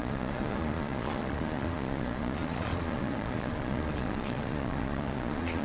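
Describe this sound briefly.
Steady low engine rumble of a large container ship heard across harbour water, with a few faint clicks.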